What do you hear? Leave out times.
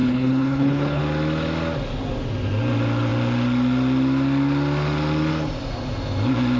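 Ferrari F40's twin-turbo V8 running on a chassis dynamometer.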